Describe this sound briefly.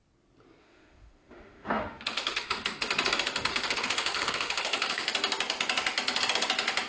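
Hand-crank winch on a shop-crane boom being cranked, its ratchet clicking rapidly and loudly as it winds in the cable and lifts a rooftop tent of about 200 pounds.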